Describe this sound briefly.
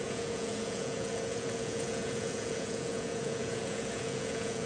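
AC-1000PH fume extractor's fan running steadily with a strong steady hum, under the crackle and hiss of electric arc welding.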